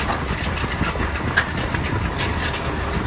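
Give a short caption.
Workboat engine running at idle with a steady low drone, overlaid by repeated clanks and rattles of wire crab pots being handled and knocked against the boat.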